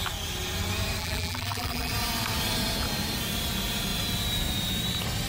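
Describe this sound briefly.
Small quadcopter drone's motors and propellers whining, heard close from the drone itself, the pitch shifting slowly up and down as the throttle changes.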